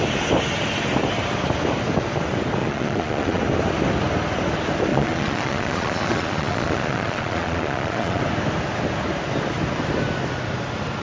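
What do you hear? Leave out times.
Steady street traffic noise while riding through dense motorbike and bus traffic: a continuous drone of scooter engines and road noise.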